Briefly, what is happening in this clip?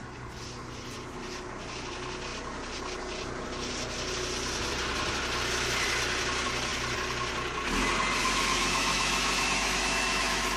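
Iveco Acco rear-loader garbage truck's diesel engine and hydraulics running, a steady mechanical hum with a held whine.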